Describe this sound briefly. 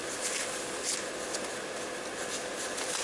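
Schipperke puppies scrabbling and tussling on newspaper, their paws and claws rustling and scratching the paper in scattered little clicks.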